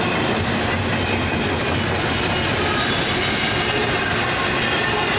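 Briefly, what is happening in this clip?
Double-stack intermodal freight train of container well cars rolling past: a steady, loud rumble and clatter of steel wheels on rail.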